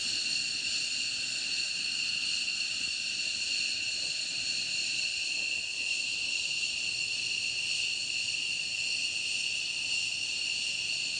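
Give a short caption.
F-15J fighter's F100 turbofan engines running at ground idle on the parked jet: a steady, high-pitched turbine whine over a rushing background.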